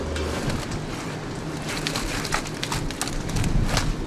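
Working-deck noise aboard a fishing cutter: a steady rush of water and wind noise with scattered knocks and clatters. A low engine hum underneath drops away in the first half-second.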